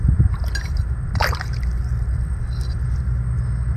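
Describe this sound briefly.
Shallow water sloshing as hands and a metal hook work a clump of oysters on the bottom, over a steady low rumble.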